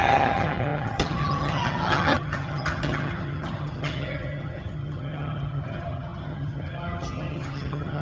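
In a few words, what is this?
ball kicks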